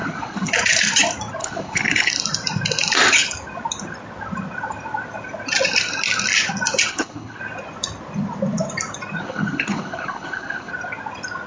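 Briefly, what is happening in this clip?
Orange plier-style plastic hand vegetable cutter squeezed through a raw potato.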